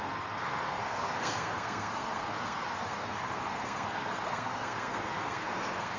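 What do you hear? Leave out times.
Steady insect chorus in summer woodland: a continuous high-pitched drone over a constant hiss.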